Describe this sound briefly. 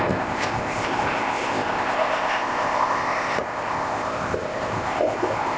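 A steady mechanical din, with a cleaver knocking a few separate times on a thick round wooden chopping block as small bulbs are cut.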